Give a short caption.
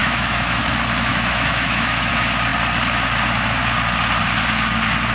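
Fiat 780 tractor's diesel engine running steadily under load, driving a PTO flail mulcher that shreds dry corn stalks with a constant rushing hiss.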